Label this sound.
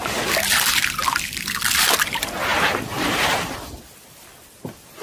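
groundbait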